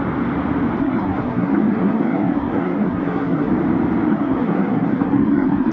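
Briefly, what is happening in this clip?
Four Allison T56 turboprop engines of a C-130H Hercules, heard from a distance as the aircraft rolls down the runway after landing.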